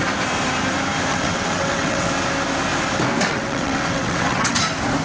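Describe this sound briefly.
Volvo EC 950F demolition excavator's diesel engine and hydraulics working steadily under load while its MBI/Dehaco SH 1100R scrap shear grips and cuts scrap metal.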